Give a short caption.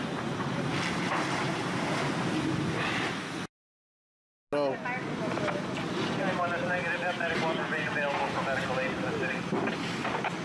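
Fireground noise: fire engines running under a steady hiss of hose streams, with indistinct voices at times. It comes in three stretches cut off by two short silent gaps.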